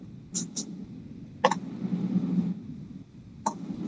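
A quiet pause broken by about five short, sharp clicks spread over the seconds, over a faint low murmur that comes and goes.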